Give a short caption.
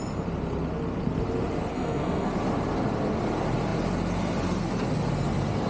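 Busy road traffic with heavy vehicles passing, a steady dense rumble.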